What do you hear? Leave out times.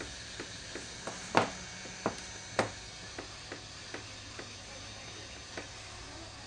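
Heat gun blowing with a steady hiss and hum as it is aimed at a smartphone's display to soften the adhesive.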